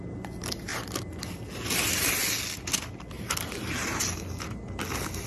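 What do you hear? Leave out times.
Masking tape and masking paper being peeled off freshly painted car bodywork, crinkling and rustling in irregular bursts.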